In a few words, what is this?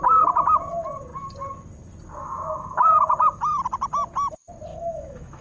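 zebra dove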